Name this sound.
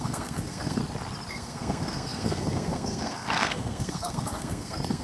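soundtrack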